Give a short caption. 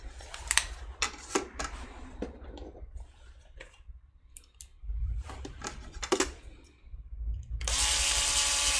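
Electric screwdriver whirring in two short runs.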